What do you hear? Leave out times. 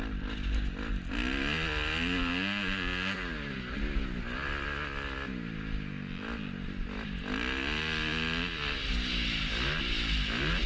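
Honda motocross bike's engine heard from on the bike, the throttle opened and closed again and again so the pitch keeps climbing and dropping through the gears and corners. Scattered knocks and rattles come through as the bike hits bumps.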